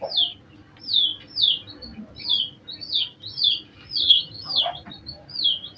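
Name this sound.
bird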